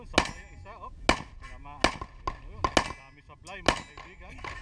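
Pistol fired six times at a steady pace of about one shot a second.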